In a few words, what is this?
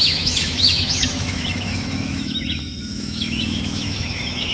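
bird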